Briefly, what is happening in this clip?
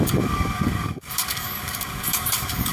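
Scattered light knocks and clicks from handling a wooden wall frame.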